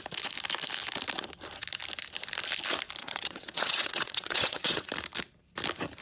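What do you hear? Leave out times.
Plastic wrapping on football trading card packs crinkling and tearing as it is ripped open.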